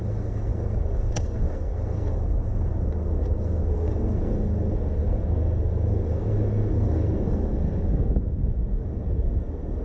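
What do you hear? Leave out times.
Steady low rumble of road traffic on the bridge overhead.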